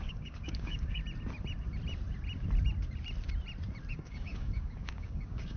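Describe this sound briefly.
A flock of birds calling.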